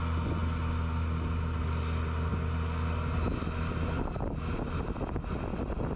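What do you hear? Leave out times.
Ventrac 4500Z tractor's diesel engine running steadily, driving a KX480 snowblower, with wind noise on the microphone.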